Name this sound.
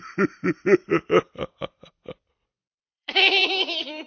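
laughter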